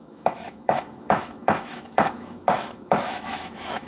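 Chalk on a blackboard, writing a number and drawing a box around it: a run of sharp taps and short strokes, about two a second, ending in one longer scraping stroke.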